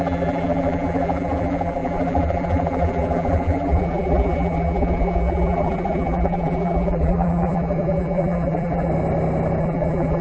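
Tractor engine running steadily at close range; its note changes about two-thirds of the way through, then it is shut off near the end and dies away.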